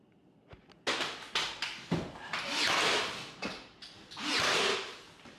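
Plank flooring being laid by hand. After a quiet start come several sharp knocks and clicks, then two longer rasping sounds of about a second each that swell and fade.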